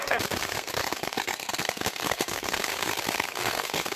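Ground firework crackling on the pavement: a dense, rapid, unbroken string of small pops.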